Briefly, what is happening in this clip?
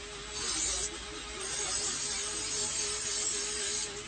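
A motor-driven grinding wheel grinds a steel knife blade: a steady hissing grind over the wheel's hum, easing briefly a few times as the blade lifts off.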